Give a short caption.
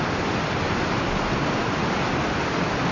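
Steady rushing of whitewater in a rocky stream, an even, continuous noise of water tumbling over boulders.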